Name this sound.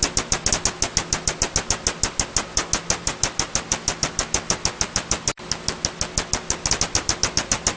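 bat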